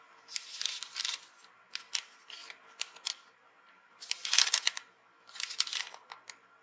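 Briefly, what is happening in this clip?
Clear plastic packaging bag crinkling as it is handled, in several short bursts.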